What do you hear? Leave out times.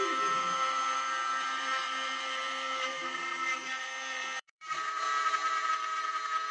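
CNC router's compact trim-router spindle running at speed, its bit cutting into the wooden sign board, with a steady high whine over a rough cutting noise.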